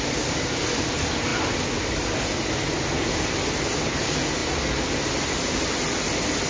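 Steady rushing air noise of large electric ventilation fans, with a faint low hum underneath.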